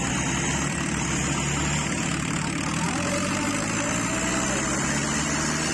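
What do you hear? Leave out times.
Two diesel farm tractors running hard and steady under heavy load, pulling against each other chained back to back in a tug-of-war.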